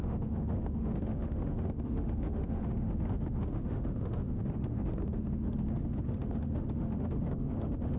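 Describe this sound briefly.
Motorcycle engine running steadily while riding, heard under heavy wind noise on the microphone.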